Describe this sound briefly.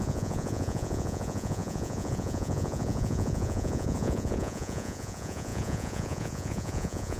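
Helicopter engine and rotor noise, a steady drone that grows gradually louder.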